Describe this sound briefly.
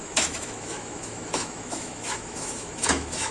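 Wooden spatula stirring and scraping semolina roasting in ghee with chopped nuts in a nonstick pan: irregular scrapes and light knocks.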